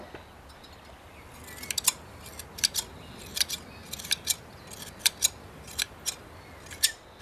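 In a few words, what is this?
utensils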